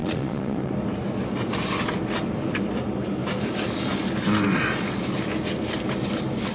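Chewing with crinkling and rustling of a paper food wrapper and paper bag, over a steady low hum inside a car's cabin. A brief sound of the voice comes about four and a half seconds in.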